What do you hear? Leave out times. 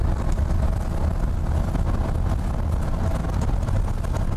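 Gillig transit bus cruising at freeway speed, heard from inside the cabin: a steady, loud low drone of engine and road noise with faint steady tones above it.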